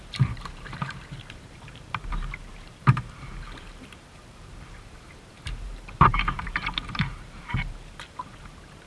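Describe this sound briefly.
Paddling a plastic kayak: irregular splashes of the paddle blades in the water and occasional sharp knocks on the hull, picked up close by a camera on the bow.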